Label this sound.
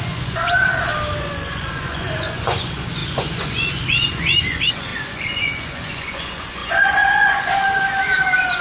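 rooster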